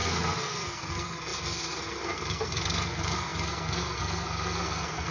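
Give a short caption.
Tractor diesel engine running steadily while it pulls a rotary tiller through wet paddy mud.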